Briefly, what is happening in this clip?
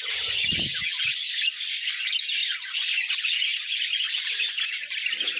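A flock of budgerigars chattering and chirping without a break, many birds at once, with a few soft low thumps.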